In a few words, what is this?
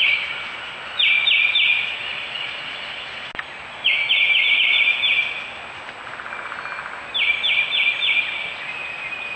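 animal call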